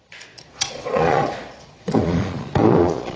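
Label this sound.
paper handling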